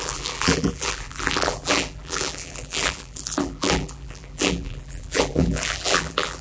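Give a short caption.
Thick pink slime mixed with small foam beads being squeezed and stretched by hand, giving a dense run of crackling, popping clicks.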